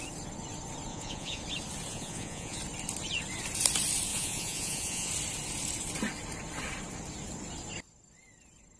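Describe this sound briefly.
Birds chirping over a steady high whine.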